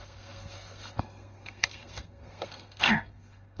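Paper towel swirled and rubbed over a paper mask on cardstock to blend in white ink: a soft scuffing with a few light paper clicks and rustles as the mask is handled and lifted off. A brief voice sound comes about three seconds in.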